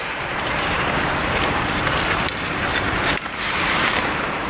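Ice hockey play: a steady rink noise of skates on the ice, with sharp clacks of sticks and puck every second or so.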